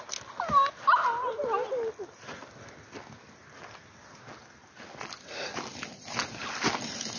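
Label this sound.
dog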